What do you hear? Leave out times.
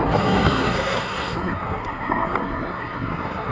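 Scuba regulator heard underwater.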